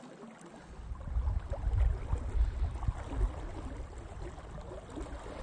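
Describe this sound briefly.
A river in spate rushing steadily around a wading angler.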